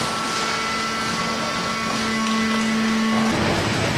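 Steady industrial machine noise with a low, constant hum, growing louder about two seconds in and cutting off abruptly near the end.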